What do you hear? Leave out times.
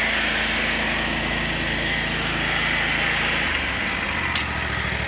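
Engine of a Canycom SC75 tracked concrete buggy running steadily.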